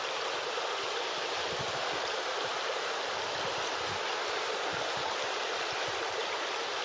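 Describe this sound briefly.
Shallow river running over stones, a steady rushing and rippling of water.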